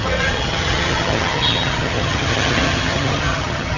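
Steady low rumble of road traffic, with faint voices in the background and one brief click a little before halfway.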